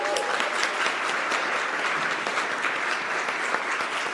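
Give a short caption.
Audience applauding, starting suddenly and holding steady.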